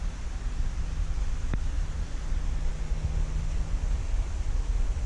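Loud steady rushing noise with a low rumble and a constant hum, the running water and pumps of large aquarium tanks. A single sharp click comes about one and a half seconds in, and the noise cuts off abruptly near the end.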